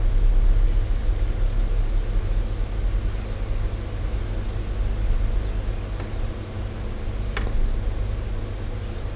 audresseles, rose des vents, gartenmorgen
morgens im garten, emsige natur, leichte winde
fieldrecordings international:
social ambiences, topographic fieldrecordings